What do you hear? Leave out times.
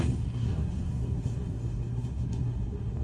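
City bus engine idling steadily, heard inside the cabin as a low, even hum while the bus waits in traffic.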